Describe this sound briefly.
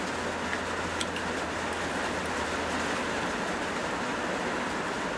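Heavy rain on the roof, a steady hiss throughout.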